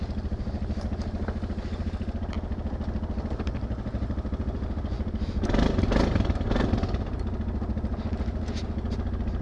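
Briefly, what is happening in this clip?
Linhai 400S Dragonfly ATV engine running steadily while riding off-road.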